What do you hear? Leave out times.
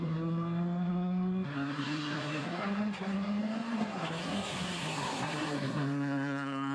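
A Škoda Fabia R5 rally car's turbocharged 1.6-litre four-cylinder engine is revved hard through the gears at full stage pace. The pitch climbs in each gear and drops at every upshift, over several passes of the car.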